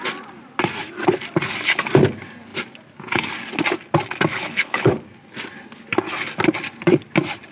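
A hand scooping inside a plastic bucket, with irregular sharp knocks and clicks against the bucket's sides over a dry rustling.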